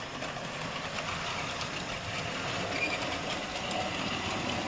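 Hornby K1 OO-gauge model locomotive running along the track under power, its electric motor whirring and its wheels and the wagons behind rumbling over the rails in a steady run.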